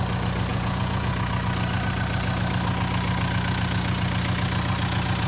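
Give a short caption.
Kubota M7040 tractor's four-cylinder diesel engine idling steadily.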